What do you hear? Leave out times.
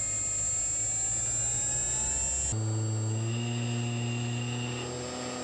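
3D-printed duct fan driven by a brushless drone motor through an ESC, running loud with a whirring and a steady high whine.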